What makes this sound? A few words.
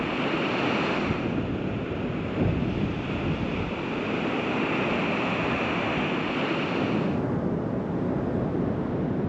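ocean surf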